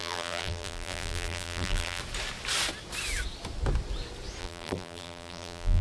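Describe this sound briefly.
Rustling, scraping and sliding noises of things being handled.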